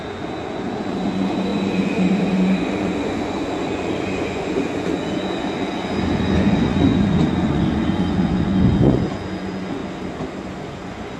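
City street traffic: a steady engine hum, then a vehicle passes close by, loudest about nine seconds in before it falls away.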